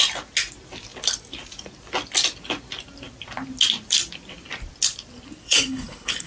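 A person chewing and biting taco salad on broken hard taco shell pieces: irregular crisp crunches mixed with wet mouth sounds. One crunch near the end is much louder than the rest.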